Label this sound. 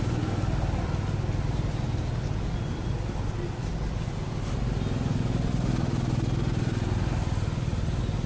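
vehicle engine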